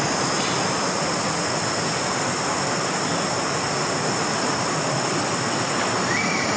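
Steady high-pitched drone of an insect chorus, unbroken throughout, with a brief high whistle-like note about five and a half seconds in.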